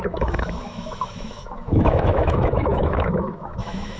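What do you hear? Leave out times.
Scuba diver breathing through a regulator: a short hissing inhale.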